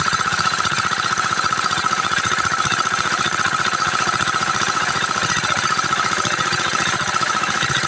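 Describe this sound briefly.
Small single-cylinder diesel engine of an irrigation water pump being started: scattered clanks and knocks from the hand crank.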